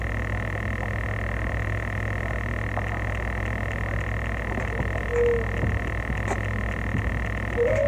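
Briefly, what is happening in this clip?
Steady background noise: a low rumble with a constant high-pitched tone, which is put down to the wind outside.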